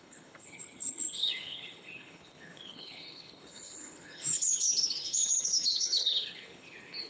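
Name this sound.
songbird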